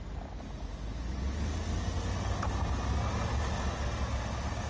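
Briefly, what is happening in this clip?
Dodge Ram pickup's engine working under load as the truck ploughs forward through deep snow, with the hiss and crunch of packed snow being pushed by the bumper and tyres.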